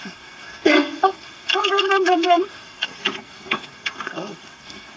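Short vocal sounds: a click, a brief "oh", a loud sharp cry, then a held, wavering note lasting about a second, followed by scattered faint short sounds. No engine is running.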